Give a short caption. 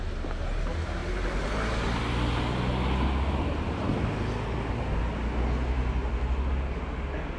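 A car passing close by at low speed.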